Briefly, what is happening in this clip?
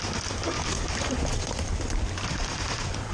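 Several short bursts of rapid, even clicking from airsoft guns firing on full auto.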